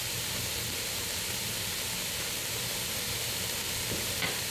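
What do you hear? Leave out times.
Sofrito of onion, green bell pepper and garlic sizzling steadily in oil in a pan, with a few sharp clicks and one dull knock from the cook's spoon as it is stirred.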